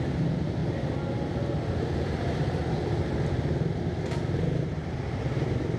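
Small minibike engine running steadily while being ridden, with a brief dip in level near the end.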